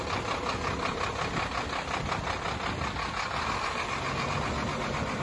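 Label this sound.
diesel engine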